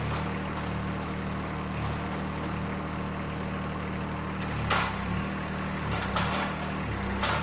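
Compact John Deere tractor's diesel engine running steadily, with three short sharp clunks about five, six and a half, and seven and a half seconds in as the unrestricted hydraulic grapple clamp jerks on each small lever movement.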